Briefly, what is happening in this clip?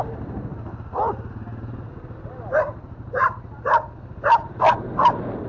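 Dogs barking.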